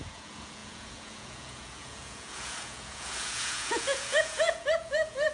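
Garden hose spraying water against a car window, a steady hiss that turns brighter about two and a half seconds in. From about three and a half seconds in, a child laughs in a quick run of high giggles, about three a second.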